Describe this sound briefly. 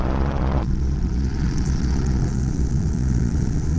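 Paramotor in flight: the steady drone of the Miniplane's two-stroke Top 80 engine and propeller, mixed with wind rushing over the microphone.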